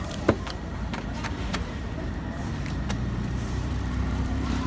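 Street ambience with a vehicle engine's steady low hum, scattered light clicks, and one sharp click about half a second in.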